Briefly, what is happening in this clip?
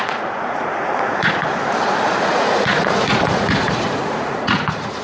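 Hot Shot 'Tongues of Fire' 500-gram, 23-shot firework cake firing.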